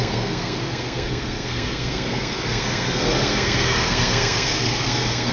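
Steady low mechanical hum that holds even throughout, with faint voices in the background.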